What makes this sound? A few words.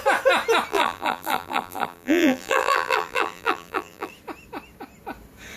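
laughter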